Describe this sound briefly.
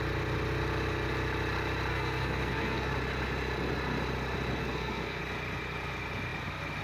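Small motorcycle engine running steadily while riding, with road and wind noise.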